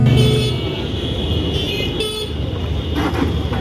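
Busy street traffic noise with a vehicle horn honking, held for about two seconds, then sounding briefly once more.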